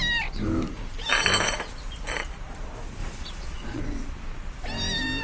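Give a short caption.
A kitten meowing.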